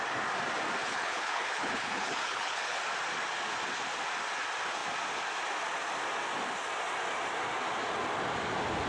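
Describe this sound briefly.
An intermodal freight train of pocket wagons carrying truck trailers and containers rolls past at speed, a loud, steady rushing of wheels on rail.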